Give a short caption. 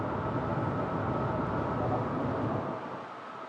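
Road noise heard inside a car driving at highway speed: a steady rumble of tyres and engine with a faint steady whine.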